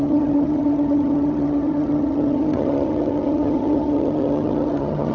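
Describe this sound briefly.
Felder AF 22 dust extractor starting up.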